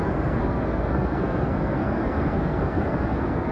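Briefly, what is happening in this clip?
The Yellowstone River pouring over the brink of the Upper Falls: a steady, heavy rush of falling water, deep-toned with little hiss.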